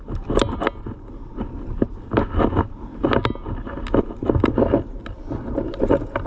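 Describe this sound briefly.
Trad climbing rack clinking and rattling at the harness as the climber moves on rock: many short, irregular metallic clicks from carabiners and cams, with scrapes and scuffs of hands and shoes on the rock over a low rumble of wind and handling on the microphone.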